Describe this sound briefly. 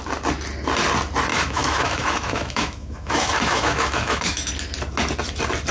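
Wheel pizza cutter rolling through a crisp baked pizza crust, slightly burnt underneath, onto a wooden board.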